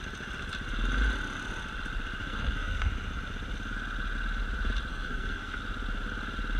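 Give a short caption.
Dirt bike engine running at a steady pitch while being ridden over rough grass, with low wind rumble on the helmet-camera microphone.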